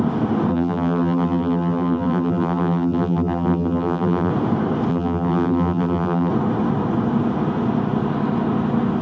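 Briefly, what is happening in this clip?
Steady road and engine noise of a car driving on a highway, with a constant low hum.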